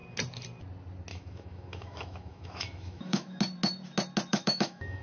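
A quick run of about nine sharp metallic knocks in the second half, coming faster toward the end, as an angle grinder's aluminium body is knocked against a metal block. A single lighter click comes about half a second in.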